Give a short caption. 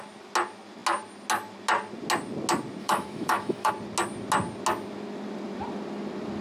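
Hand hammer striking hardened steel spring bushings to drive them into a loader bucket's pin holes.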